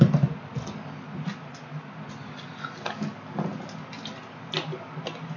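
Scattered light clicks and taps, a couple a second and irregular, over a steady low hum, with a short burst of noise near the end.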